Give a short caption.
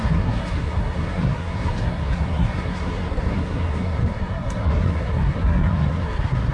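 Boat motor running steadily with a constant whine, under heavy wind buffeting on the microphone.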